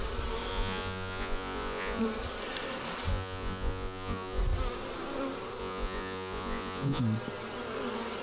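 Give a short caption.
Steady buzzing of a crowd of honeybees on a brood frame lifted out of an open hive.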